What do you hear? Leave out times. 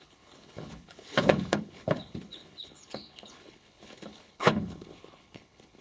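Steel ratcheting wrenches in a rolled-up fabric pouch being handled and tied up.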